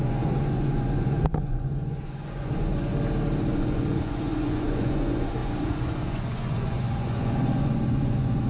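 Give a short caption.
John Deere tractor's diesel engine running steadily under load, driving a PTO-powered hay mower cutting grass.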